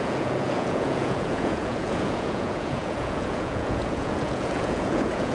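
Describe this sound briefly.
Wind buffeting the microphone over breaking waves, with a low, steady drone of boat engines underneath.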